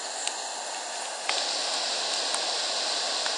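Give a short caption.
Floodwater rushing across a flooded road and through paddocks.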